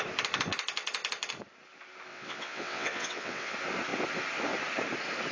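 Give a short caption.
Machine-shop machinery running steadily.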